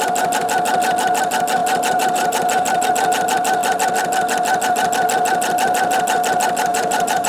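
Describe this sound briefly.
Domestic sewing machine running steadily at speed for free-motion quilting: rapid, even needle strokes over a steady motor whine, with no pause or change in speed.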